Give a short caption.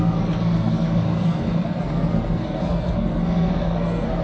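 Motor vehicles driving along a road, a steady low engine drone that swells and eases as they pass.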